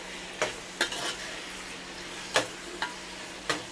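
Steel spoon scraping and knocking against the steel pot, about six sharp knocks at uneven intervals, as mutton pieces are stirred and fried in oil with ginger-garlic paste, over a faint steady sizzle.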